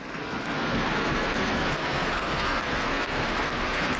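Large audience applauding, swelling over the first second and then holding steady.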